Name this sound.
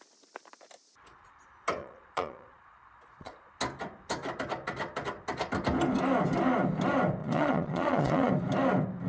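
bulldozer engine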